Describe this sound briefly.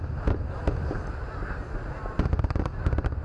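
Aerial fireworks shells bursting.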